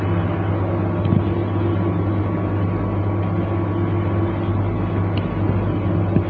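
A steady machine hum, a motor running at an even pitch, with a few faint small knocks.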